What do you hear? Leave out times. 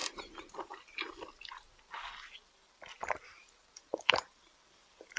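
ASMR mouth sounds of eating a watermelon-style jelly candy on the tip of a syringe-shaped tube: chewing and sucking, with sharp wet clicks and smacks.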